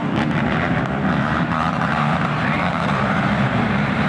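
Several racing quads (four-wheeled ATVs) running hard together, their engines revving and wavering in pitch as the pack speeds along the dirt track.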